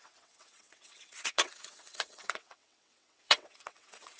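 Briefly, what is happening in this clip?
Hand rubbing a cloth over a wooden cutting board, faint scraping spells with scattered light knocks and clicks as the board is turned and shifted on the bench.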